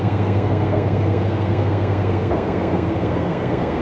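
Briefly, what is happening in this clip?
AAV-7A1 amphibious assault vehicle's diesel engine running under load as it drives out of the water and up onto the ship's well deck.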